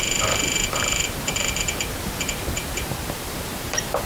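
Spektrum DX8 transmitter beeping as its scroll roller is turned: a fast run of high beeps that breaks up about a second in into separate beeps and stops about three seconds in. A single click comes near the end.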